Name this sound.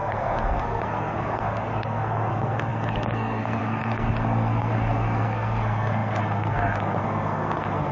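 engine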